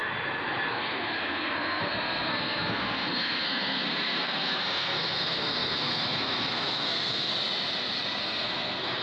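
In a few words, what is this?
jet airliner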